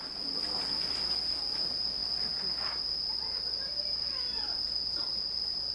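Night insects trilling in one steady, high, unbroken tone, with a faint murmur of voices beneath.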